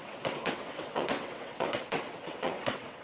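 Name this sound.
firework barrage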